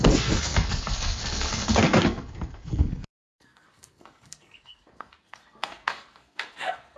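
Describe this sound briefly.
Rapid thumping footfalls of cats running flat out across a hard floor and up stairs, loud and dense with a quick run of thuds.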